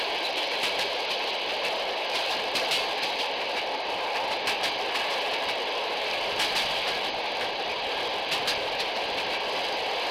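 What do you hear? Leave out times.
Passenger train hauled by an SM48 diesel locomotive, running steadily, heard from an open side window: a loud, even rush of rolling noise and wind with the locomotive's diesel engine under it, and scattered clicks of the wheels over rail joints.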